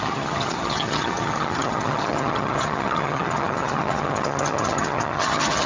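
Flattened rice (poha) deep-frying in hot oil in a wire-mesh strainer: a steady sizzle with light crackles, which come thicker near the end.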